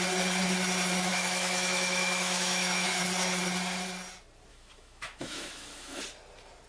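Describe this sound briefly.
Orbital sander running steadily with a low hum against the canvas canoe hull, dry-sanding the cured filler.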